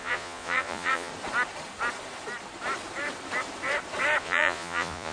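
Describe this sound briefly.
A duck quacking.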